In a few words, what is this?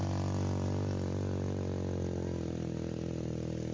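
ATV engine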